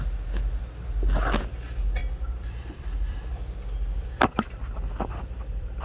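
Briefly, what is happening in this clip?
Hand tools working hose clamps and plastic connectors in an engine bay: a scrape and a couple of sharp clicks, over a steady low rumble of handling noise on the microphone.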